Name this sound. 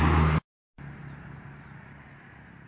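vehicle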